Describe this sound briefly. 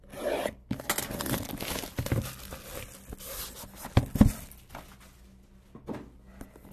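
A sealed Hit Parade Sapphire card box being handled and turned over on the table.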